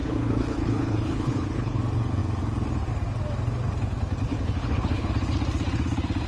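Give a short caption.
ATV engine running steadily while riding, its pitch rising and falling with the throttle.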